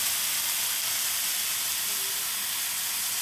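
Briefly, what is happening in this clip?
Charolais minced-beef patties sizzling in a non-stick frying pan.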